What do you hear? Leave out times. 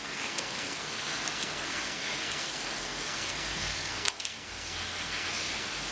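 Steady hiss, with faint crinkling as thin aluminium soda-can sheet is pressed and handled.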